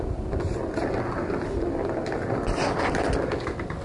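Plastic ball-in-track cat toy rattling and knocking as a cat bats at the ball, with a louder cluster of knocks about three seconds in.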